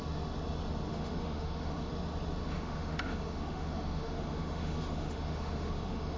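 Steady low background hum with a light hiss, such as room or machine noise picked up by the microphone, with a single faint click about three seconds in.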